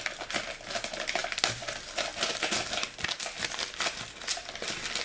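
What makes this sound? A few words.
paper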